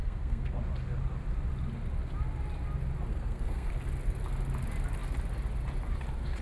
淡水區竿蓁里, New Taipei City - Take a walk
Walking along the track beside the MRT, Take a walk, Bicycle voice, MRT trains
Please turn up the volume a little. Binaural recordings, Sony PCM D100+ Soundman OKM II
Danshui District, New Taipei City, Taiwan